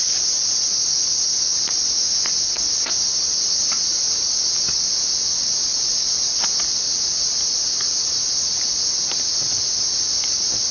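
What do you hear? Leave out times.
Steady, high-pitched chorus of insects.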